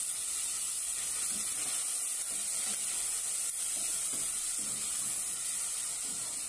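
Chopped beef frying in hot oil in a pan: a steady, loud sizzle.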